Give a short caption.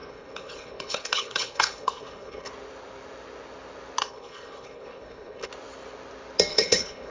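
A metal utensil scrapes thick tomato paste out of a stainless steel measuring cup, clinking against the cup and the saucepan rim. The clinks come in four short rattling bursts, with a few single clicks between them.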